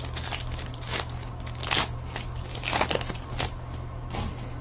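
Foil trading-card pack wrapper crinkling in the hands as it is opened, in a string of short crackles over the first three and a half seconds, then quieter handling of the cards.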